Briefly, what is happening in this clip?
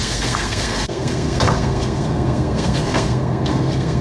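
Steady background hum of a shop, with a few short clicks and knocks from notebooks being handled on a store shelf.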